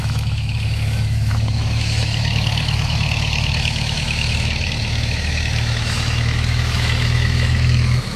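A small engine running steadily at one speed, then cut off suddenly about eight seconds in.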